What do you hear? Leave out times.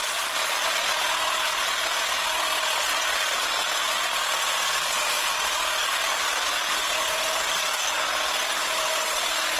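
Pole hedge trimmer running steadily with a constant motor whine as it cuts into a bamboo clump.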